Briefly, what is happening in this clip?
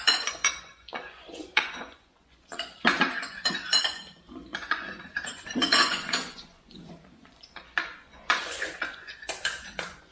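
Cutlery clinking and scraping against dishes and bowls while eating, in irregular clusters of short clicks and clatters.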